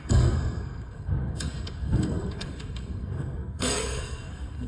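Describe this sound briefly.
Clicks and knocks of a foldable electric wheelchair's metal frame being handled and set up, with six or so separate sharp knocks.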